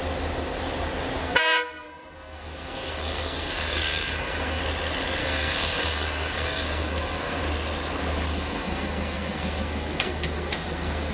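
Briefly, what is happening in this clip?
ALCO-built Indian Railways diesel locomotives (a WDM-3A and a WDG-3A) with their engines running, a steady low rumble as one train draws past the other.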